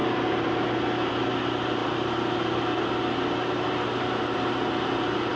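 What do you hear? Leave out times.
Steady mechanical hum of workshop machinery running, a constant drone with several steady tones in it.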